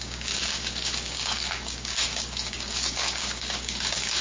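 Wax-paper wrapper of a 1988 Topps Big baseball card pack crinkling as it is peeled open by hand. The crackles come in quick irregular runs, with one sharp louder crackle a little after two seconds.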